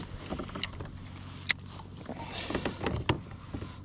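Handling noises on a fishing kayak: a few sharp clicks and knocks of gear, two about a second apart and a small cluster about two and a half seconds in, over a steady low hum.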